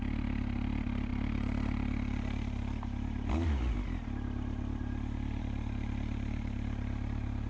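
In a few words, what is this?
motorcycle engine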